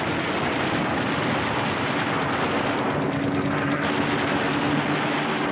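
Machine-gun fire from an attacking aircraft in long, rapid strings over a steady aircraft engine drone. The firing stops about three and a half seconds in and the engine sound carries on.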